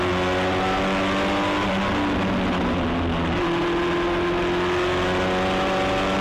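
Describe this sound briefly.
Promocional 850 race car's engine heard from the onboard camera.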